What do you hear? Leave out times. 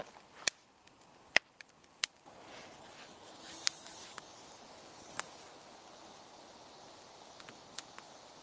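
Wood campfire crackling, with sharp irregular pops and snaps of burning sticks.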